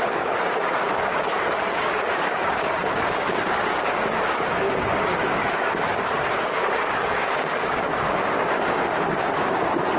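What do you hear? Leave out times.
Steady rush of running floodwater, an even hiss-like roar that neither swells nor breaks.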